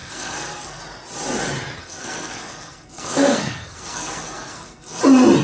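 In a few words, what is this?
grunting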